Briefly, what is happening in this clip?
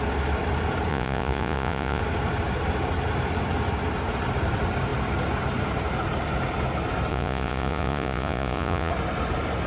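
Scania P260 truck's diesel engine running steadily with an even, low hum while it drives the hydraulics of its truck-mounted Fassi crane during a lift.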